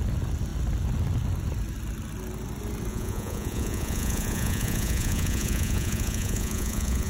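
Boeing Stearman biplane in flight, heard from its open cockpit: the radial engine and propeller running steadily under heavy wind rush on the microphone. The rush grows a little brighter and louder about halfway through.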